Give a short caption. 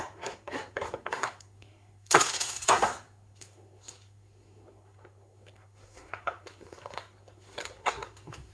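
Metal clicks and clinks of a nut driver unscrewing the mounting nut of a blender's speed-control potentiometer.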